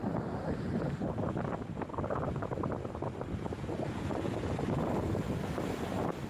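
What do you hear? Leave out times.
Sea waves breaking on a sandy shore, with strong wind buffeting the microphone.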